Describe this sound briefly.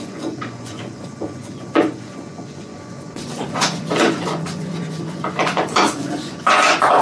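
Hardwood blocks knocking and clacking against one another and the board as they are fitted into a glued stack.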